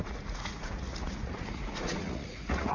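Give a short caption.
Mountain bike being ridden down a trail.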